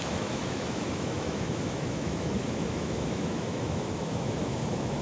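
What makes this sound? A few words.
ocean surf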